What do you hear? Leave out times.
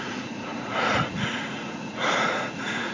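A person breathing hard close to the microphone: about five loud, gasping breaths at uneven intervals.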